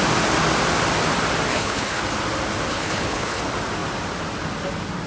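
Steady rushing machinery noise with a low hum from a standing passenger train, growing gradually fainter as the listener steps from the coach's end door into the carriage.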